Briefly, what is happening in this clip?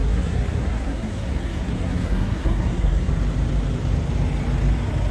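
Scania R450 truck's 13-litre inline-six diesel idling steadily.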